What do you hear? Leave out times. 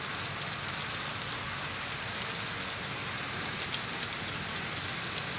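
Model train of three GP30 diesel locomotives and coal hopper cars rolling along the track: a steady hissing rattle of metal wheels on rail and motor whir that grows louder as the train comes past, with a few sharp clicks.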